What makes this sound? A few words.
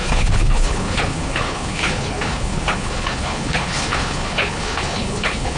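clock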